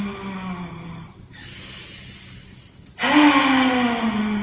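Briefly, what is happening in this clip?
A woman doing the yoga lion's breath: a loud open-mouthed 'haaa' exhalation with the tongue stuck out.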